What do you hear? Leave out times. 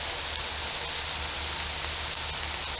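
Steady rain falling on forest foliage, a continuous hiss with scattered faint drop ticks.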